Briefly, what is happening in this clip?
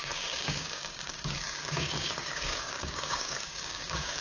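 Bacon slices sizzling in a frying pan: a steady hiss full of small pops, with a few soft knocks scattered through it.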